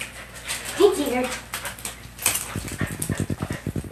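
A dog close by gives a short whining, wavering call about a second in, followed near the end by a fast, even run of soft pulses from the dog.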